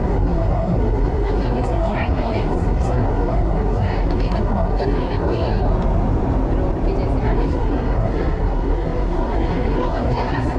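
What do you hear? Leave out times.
Dubai Metro train running along its elevated track, heard from inside the car: a loud, steady rumble with a constant whine over it.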